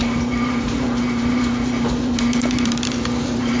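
Beaded glitter slime being squeezed and poked by hand, with a few faint clicks, a cluster of them about halfway through, over a steady low hum.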